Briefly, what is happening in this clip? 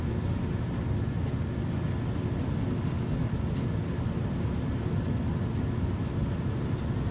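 Air-conditioning equipment running with a steady low rumble and air rush.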